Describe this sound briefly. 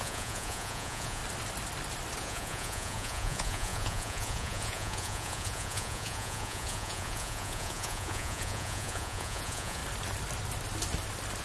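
Steady heavy rain, an even hiss studded with many small drop impacts.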